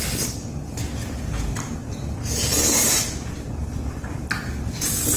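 Two long breathy hisses close to the microphone, one about two seconds in and a longer one near the end, with a few faint clicks between them: mouth and breath noises from people eating.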